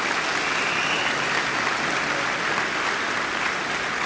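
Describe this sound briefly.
Audience applauding steadily.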